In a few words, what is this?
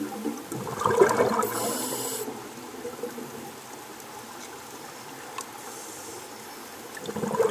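scuba bubbles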